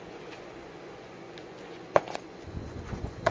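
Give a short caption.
Throwing knives striking wooden target boards.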